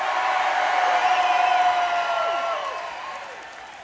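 Large concert crowd cheering and whooping, with one long held yell over the noise; the cheer fades away towards the end.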